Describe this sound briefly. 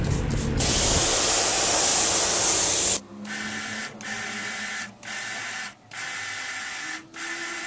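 Pressure washer spraying water onto a van's pop-top roof, fairly faint.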